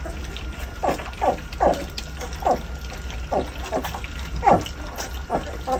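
A litter of six-week-old North American Mastiff puppies eating together from a trough, with slurping and about ten short squeaks and grunts that each slide down in pitch.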